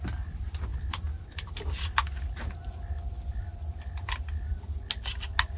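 Sharp metallic clicks and rattles of a shotgun being handled and reloaded, about a dozen at uneven intervals with a quick run of four near the end, over a low wind rumble on the microphone.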